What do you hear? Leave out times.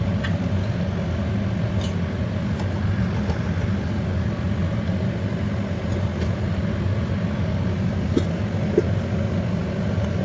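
A steady low hum, with a few light clinks of a metal slotted spoon against the pan of frying jalebi.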